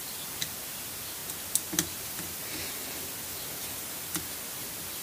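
A few faint, sharp clicks of a small screwdriver working in an air rifle's metal trigger unit, the sharpest about one and a half seconds in.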